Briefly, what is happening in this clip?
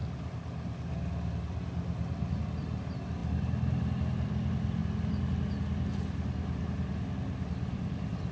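Diesel engine of a heavy truck loaded with sugarcane, running at low revs as it creeps forward. It makes a steady low rumble over the rush of a shallow, rocky river.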